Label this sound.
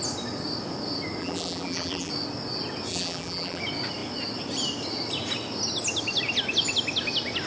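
birds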